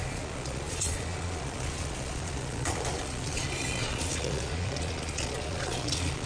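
Steel ladle scooping thin gravy from a pot and pouring it into a steel bowl, with a couple of light metal clinks over a faint steady hum.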